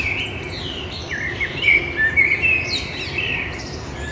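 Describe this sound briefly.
Small birds chirping and twittering, many short calls over a low background rumble.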